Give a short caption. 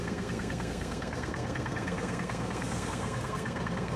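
Fishing boat's engine running steadily at idle, with a fast, even knock.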